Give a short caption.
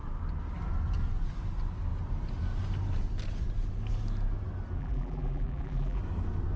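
Car on the road.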